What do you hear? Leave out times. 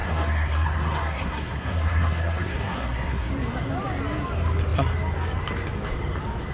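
Indistinct background voices of people talking, over a low rumble that swells a few times.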